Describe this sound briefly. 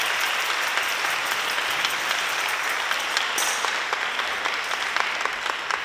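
Audience applauding.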